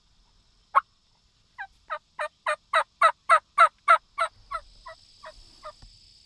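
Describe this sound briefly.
Wild turkey hens yelping: a few single notes.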